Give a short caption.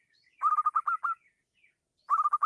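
Zebra dove (perkutut) singing.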